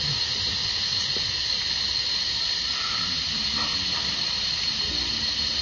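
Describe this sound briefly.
Steady high hiss of outdoor background noise, with faint low murmurs of distant voices now and then.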